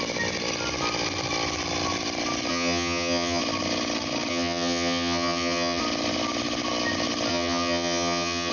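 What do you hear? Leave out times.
Ryobi 143R backpack brush cutter's two-stroke engine running steadily.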